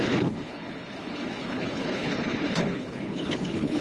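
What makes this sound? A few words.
car bonnet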